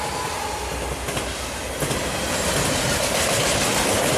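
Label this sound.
freight train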